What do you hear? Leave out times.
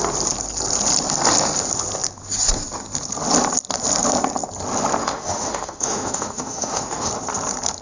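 Dried areca nuts clattering against each other in a heap: a dense, continuous rattle of many small hard clicks that starts suddenly and rises and falls unevenly.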